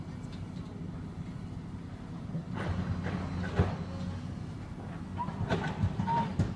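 Steady low engine hum. About two and a half seconds in comes a noisier stretch ending in a sharp knock, and near the end there is another uneven stretch of clattering noise.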